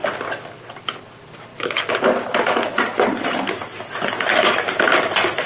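Cardboard box and paper packaging being handled as items are pulled out of the box: rustling and scraping, turning into a busy run of small knocks and crinkles from about one and a half seconds in.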